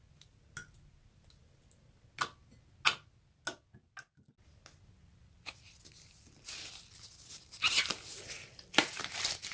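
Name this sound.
stress ball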